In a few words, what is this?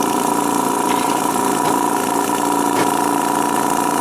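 vacuum pump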